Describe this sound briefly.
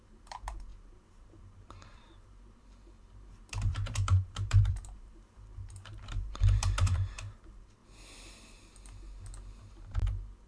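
Computer keyboard being typed on in several short bursts of keystrokes separated by pauses, each burst carrying heavy low thuds.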